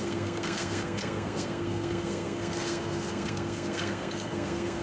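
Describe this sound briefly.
A steady machine hum at one constant pitch, like kitchen refrigeration or air conditioning, with a few light taps and paper rustles as paper towels are pressed over fish fillets on a plastic cutting board.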